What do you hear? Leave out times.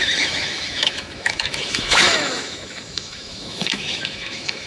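A few sharp clicks and knocks over a quiet outdoor background.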